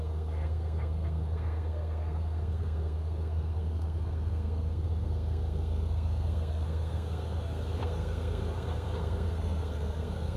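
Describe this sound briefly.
Caterpillar 320GC excavator's diesel engine running steadily under load while it digs soil and loads a dump truck.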